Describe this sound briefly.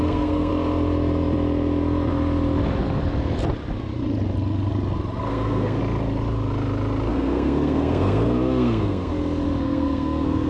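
Suzuki DR-Z400S's single-cylinder four-stroke engine running steadily as the bike is ridden.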